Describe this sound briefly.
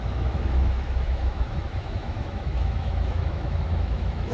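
BMW 320d E90's 2-litre four-cylinder turbo-diesel running at low revs through a Supersport aftermarket sport exhaust, a steady deep exhaust rumble as the car creeps backward and stops, echoing in a concrete underpass.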